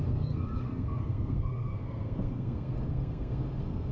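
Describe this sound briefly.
Steady low rumble of wind buffeting the microphone and tyre noise from a bicycle riding along a paved road.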